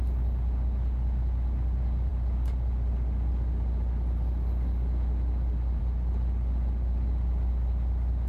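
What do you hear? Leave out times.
Inland cargo barge's diesel engine running steadily, a deep low rumble.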